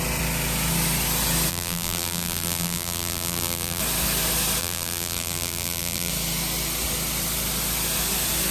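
Pressure washer running steadily, a low motor hum under the even hiss of its wand spraying water inside a plastic IBC tote.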